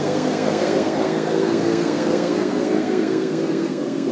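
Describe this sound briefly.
An engine running, a steady drone.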